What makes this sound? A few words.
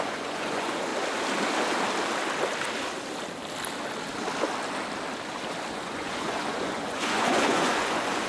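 waves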